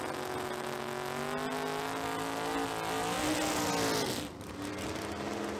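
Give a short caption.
A drag-race car launching and accelerating hard.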